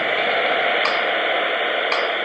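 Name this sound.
breathing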